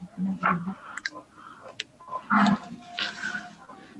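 A few faint sharp clicks: two in quick succession just over a second in, and one more at two seconds, with faint low voice sounds between them.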